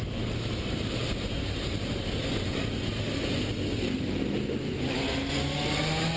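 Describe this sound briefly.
Motorcycle engine under way over heavy, steady wind and road noise.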